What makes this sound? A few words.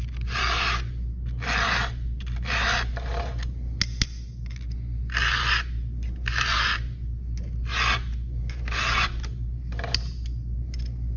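chainsaw file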